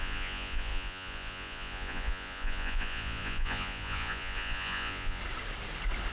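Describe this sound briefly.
Shallow water sloshing and splashing around a wading angler's legs and landing net.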